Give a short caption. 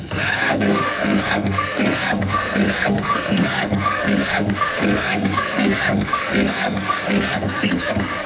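Golf ball printing machine running.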